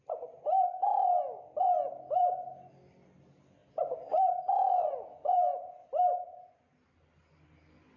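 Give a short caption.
Spotted dove cooing in the two-'kuk' call style: three phrases of several quick coos each, the last one shorter, with pauses between them.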